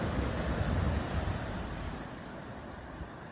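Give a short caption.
Atlantic Ocean surf.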